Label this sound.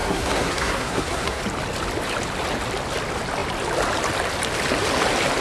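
running water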